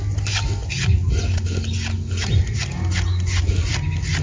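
Red onion being pushed across a handheld blade slicer, a short rasping slice with each stroke, about two or three a second, over a steady low hum.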